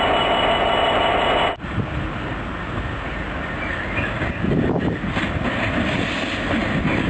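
Container freight wagons rolling past close by with a steady rumble and a faint whine from the wheels. It breaks off abruptly, replaced by the low engine rumble of two Freightliner Class 66 diesel locomotives approaching, which grows louder about four and a half seconds in.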